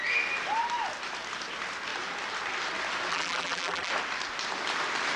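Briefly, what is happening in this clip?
Theatre audience applauding steadily for the cast's curtain call.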